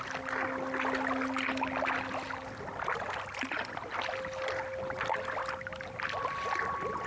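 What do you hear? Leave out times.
Kayak paddling on calm water: the paddle blades dipping and splashing, with irregular drips and small knocks.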